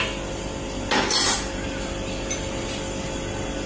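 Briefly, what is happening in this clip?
Steel utensils clinking against a stainless steel mixer-grinder jar and a steel plate as spices and curry leaves are put in. Scattered sharp clinks.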